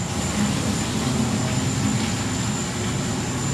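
Steady low hum and hiss of background machinery, with a thin high whine over it.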